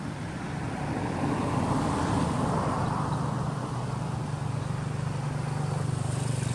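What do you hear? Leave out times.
Passing road traffic.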